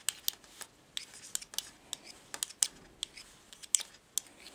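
Knitting needles clicking against each other as stitches are worked by hand in garter stitch: irregular sharp little clicks, a few a second.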